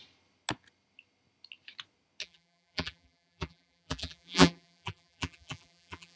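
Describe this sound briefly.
Computer keyboard typing: irregular single keystrokes as numbers are entered into a spreadsheet.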